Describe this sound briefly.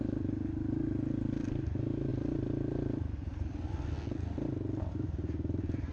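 Yamaha TT-R230 dirt bike's single-cylinder four-stroke engine running under load as it is ridden.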